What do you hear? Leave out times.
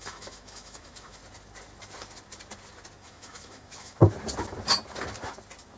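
Gloved hands handling a small lidded box while sealing it with silicone adhesive: light clicks, taps and rustles of plastic and nitrile gloves.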